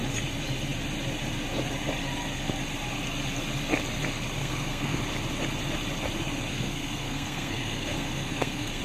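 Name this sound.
cleaver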